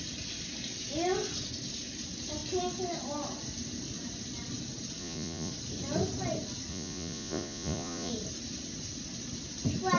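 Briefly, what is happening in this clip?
Tap water running steadily into a sink as hands are washed, with muffled voices talking intermittently.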